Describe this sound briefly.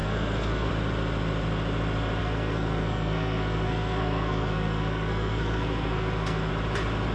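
Diesel engine of a 120-size excavator running steadily at an even speed.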